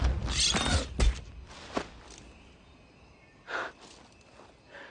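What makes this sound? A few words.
outdoor ambience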